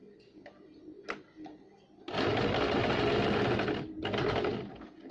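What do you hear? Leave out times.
Electric household sewing machine stitching.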